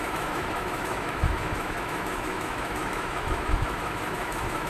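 Chalk writing on a blackboard over a steady whirring background noise, with two soft low thumps about one and a half seconds in and near the end.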